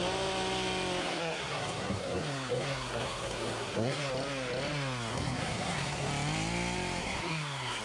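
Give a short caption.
Echo two-stroke chainsaw with a carving bar cutting into a wood block.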